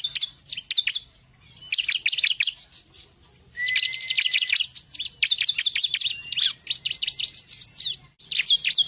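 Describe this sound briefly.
Bar-winged prinia (ciblek) singing.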